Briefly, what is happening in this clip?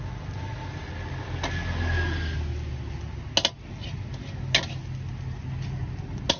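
A metal spatula scraping and knocking against a steel wok as fried rice is scooped out, with several sharp clacks spread through, over a steady low rumble.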